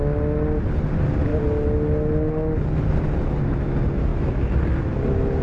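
Kawasaki Ninja 1000 inline-four engine running under way, its note rising slowly, breaking off about a second in and again near three seconds, and coming back around five seconds. Heavy low wind-and-road rumble on the microphone throughout.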